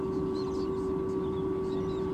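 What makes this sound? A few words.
eagle chick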